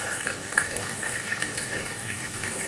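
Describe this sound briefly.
Frothy hot milk poured in a thin stream from a steel vessel into a steel tumbler of filter-coffee decoction, making a steady splashing fill.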